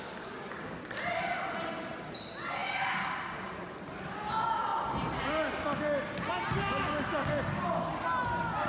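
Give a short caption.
Youth basketball game in an echoing gym: a ball bouncing on the hardwood, sneakers squeaking, and spectators' and players' voices calling out.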